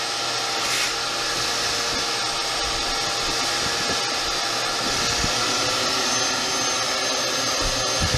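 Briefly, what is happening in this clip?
Shop vacuum running steadily as its hose sucks rodent-nest debris out from around an ATV's drive clutch.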